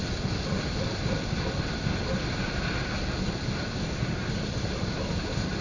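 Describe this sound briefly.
Fan-driven fiddlehead cleaning machine running steadily, its fan blowing air through the fiddleheads while a garden hose sprays water over them: a continuous whooshing noise with a low rumble.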